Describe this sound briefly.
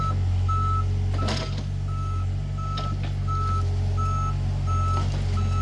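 Diesel earthmoving machine running.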